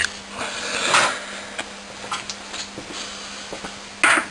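Two soft scrapes of a flux pen being rubbed across the circuit board pads, then a single sharp click near the end, over a steady low hum.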